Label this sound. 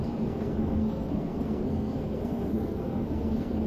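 subway train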